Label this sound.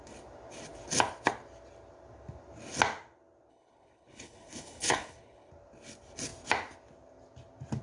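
knife chopping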